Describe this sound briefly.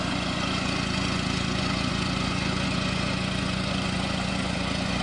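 Walk-behind sod cutter's small gasoline engine running steadily at a constant speed as the machine is pushed across the lawn.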